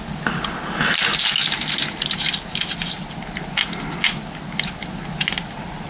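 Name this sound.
handling noise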